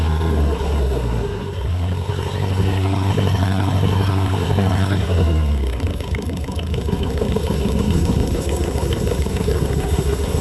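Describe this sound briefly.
Kubota 1732 cc four-cylinder diesel engine running steadily at idle, not long after a cold start.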